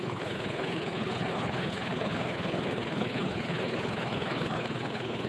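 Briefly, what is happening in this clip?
Engine-driven corn sheller running steadily while shelling ears of corn: a loud, constant engine drone with a low hum, unchanging throughout.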